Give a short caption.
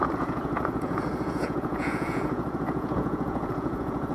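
Daelim Wity 100 small scooter's engine running steadily as it is ridden, a continuous drone with road noise.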